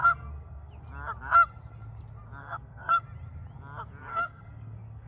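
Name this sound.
goose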